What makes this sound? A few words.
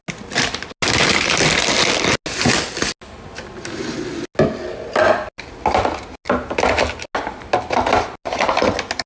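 plastic container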